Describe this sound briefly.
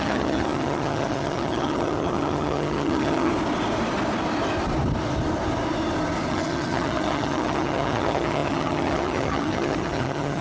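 Freight train cars rolling past steadily: the continuous noise of steel wheels running on the rails, with a few short knocks along the way.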